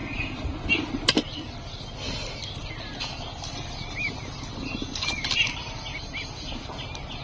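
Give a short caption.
Rice and water boiling in an aluminium pot over a wood fire, a low steady rumble with a few sharp clicks of the steel spoon against the pot. Small birds chirp now and then in the background.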